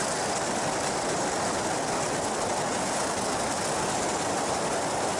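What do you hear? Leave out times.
Ultralight flying boat in flight: the steady drone of its pusher engine and caged propeller mixed with rushing wind, unbroken throughout.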